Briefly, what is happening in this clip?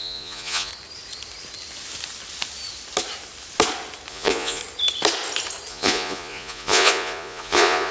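Hatchet chopping into a log, cutting a row of notches.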